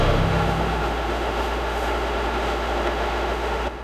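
The karaoke backing track's final chord fading out: a low, steady sustained tone that slowly grows quieter.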